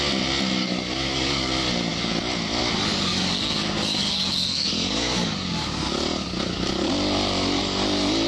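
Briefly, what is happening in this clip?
Motocross dirt bike engine heard on board from the rider's goggles, revving up and dropping back again and again as she rides the track.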